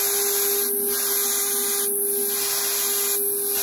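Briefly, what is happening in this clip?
DeWalt plunge router with a dome cutter running at a steady high whine while it is plunged over and over into Valchromat board to cut dimples.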